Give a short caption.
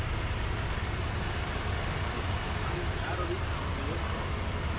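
Steady low rumble of idling truck engines, with an even noisy hiss over it and faint voices in the background.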